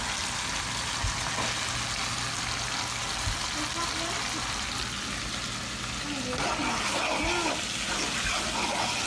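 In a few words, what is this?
frying food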